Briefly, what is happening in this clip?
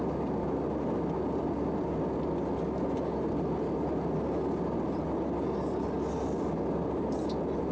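Steady cabin noise inside an Airbus A320 in cruise flight: an even rush of air and engine hum that does not change.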